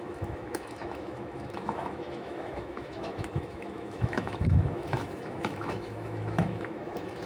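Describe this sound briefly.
Metal spoon stirring creamy macaroni salad in a plastic tub: soft wet squelching with scattered clicks of the spoon against the container, and a few dull knocks.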